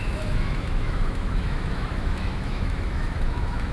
Taipei, Taiwan - in the street
Songshan District, Taipei City, Taiwan, 29 October 2012